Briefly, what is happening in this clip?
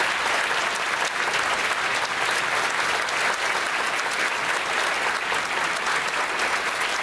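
Concert hall audience applauding steadily.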